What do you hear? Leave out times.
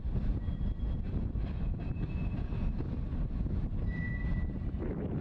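Freight cars rolling past with a steady rumble of wheels on rail, broken by a few brief high wheel squeals.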